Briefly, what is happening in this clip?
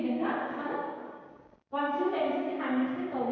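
A woman speaking, in a room.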